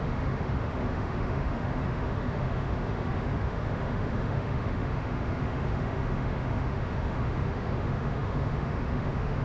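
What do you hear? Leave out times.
Steady flight-deck noise of a Bombardier Challenger 350 business jet in flight.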